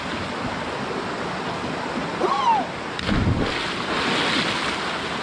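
Steady rushing of flowing water, with a brief pitched cry about halfway through and a single knock just after it.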